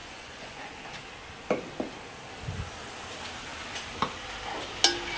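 Pork pieces sizzling steadily in a hot pan, with a utensil knocking and scraping against the pan a few times as they are stirred; the loudest knock, near the end, rings briefly.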